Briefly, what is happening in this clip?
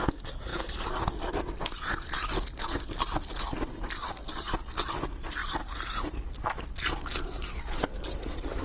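Thin balloon ice being bitten and chewed, a dense run of sharp crunches and crackles, with shards of the thin ice shell crackling as they are handled.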